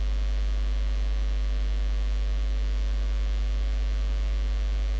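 Steady low electrical mains hum in the recording, strongest at about 50 Hz, with a row of fainter steady overtones above it.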